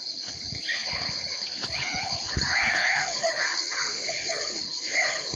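Children's high-pitched calls and shouts, rising and falling, from about one and a half to three and a half seconds in and again near the end, over a steady high insect chorus. A single sharp knock about two and a half seconds in is the loudest sound.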